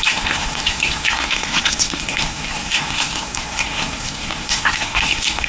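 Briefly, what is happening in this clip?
Close-miked ASMR eating sounds: chewing and wet mouth clicks from a mouthful of rice and egg curry, mixed with fingers squishing and gathering sticky curry-soaked rice on the plate. The sound is a dense, continuous run of small wet clicks and crackles.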